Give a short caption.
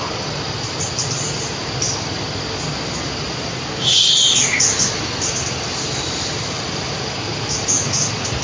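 Insects in forest undergrowth: a steady high-pitched drone.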